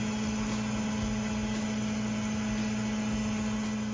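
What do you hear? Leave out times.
SmashTruck trash-compacting truck running steadily with a constant droning hum while its spiked drum spins down in a dumpster, crushing trash.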